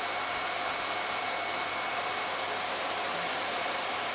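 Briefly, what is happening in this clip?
Miele canister vacuum cleaner running steadily: a loud, even rush of air with a thin high whine over it.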